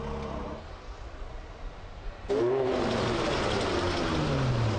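A low engine rumble, then about two and a half seconds in a Ferrari 360 Modena's V8 comes in loud, its pitch falling steadily over the next two seconds or so.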